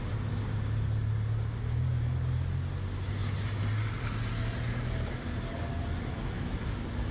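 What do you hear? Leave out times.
City street traffic at an intersection.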